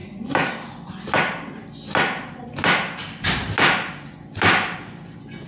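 Kitchen knife chopping cucumber for a salad: about seven or eight sharp chops, a little under a second apart.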